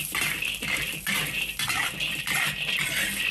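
Metal wok spatula scraping and clanking against a wok as it stirs and tosses raw peanuts during wok-roasting, about two strokes a second. The peanuts are kept moving so they don't burn or scorch.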